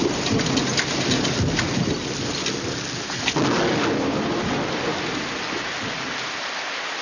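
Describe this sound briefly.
Thunderstorm: rain pouring down with rolling, crackling thunder.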